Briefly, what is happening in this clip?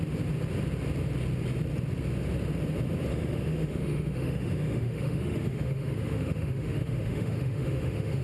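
Small engine of a mini hotrod running steadily while it drives, heard from on board the car, with no changes in pace.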